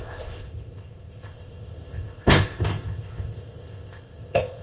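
Metal pot lid clanking as it is handled and set on a pot of noodle water to trap the heat and bring it to a boil. One loud clank comes about two and a half seconds in, with a lighter knock just after it, and another sharp knock near the end.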